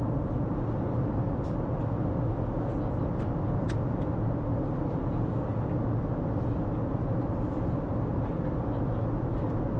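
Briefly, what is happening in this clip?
Boeing 787-9 cabin noise in flight: a steady, loud rumble and rush from the engines and the air streaming past the fuselage, with a few faint ticks.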